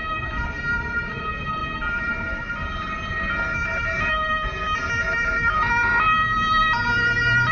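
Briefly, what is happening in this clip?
Emergency vehicle siren in street traffic, stepping back and forth between pitches and growing louder as it approaches.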